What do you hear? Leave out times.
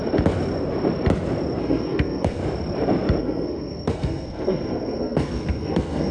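Fireworks display.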